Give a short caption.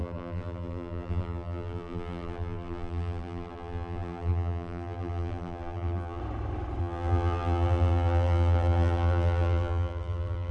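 Military helicopter in flight.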